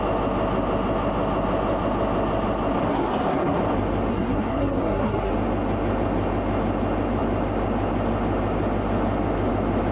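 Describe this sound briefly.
Class 43 HST power car's diesel engine running steadily at a standstill.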